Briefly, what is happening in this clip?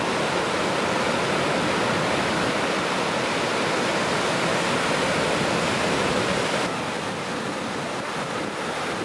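Ocean surf breaking and washing in, a dense steady rush with wind buffeting the microphone.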